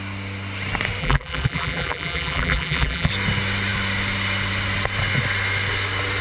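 Propeller aircraft engines droning steadily, heard from inside the cabin of a skydiving jump plane, with a few short knocks from gear and handling.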